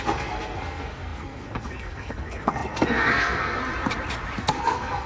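Tennis rally with green low-compression junior balls: sharp racket strikes a second or more apart. A short harsh call sounds a little after three seconds in.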